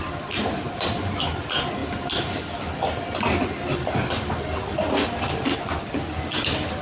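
Eating by hand: faint, irregular wet clicks and smacks from chewing and from fingers working rice and rohu fish curry on the plate, with a few sharper clicks standing out.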